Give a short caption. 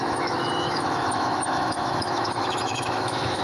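Garden-scale model train running along the track, heard up close from on board: the steady whirr of its motor and gears, with wheels clicking over the rails.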